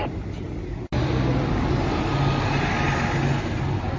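Street traffic noise with a vehicle engine running nearby as a steady low hum. It turns abruptly louder after a sharp break about a second in.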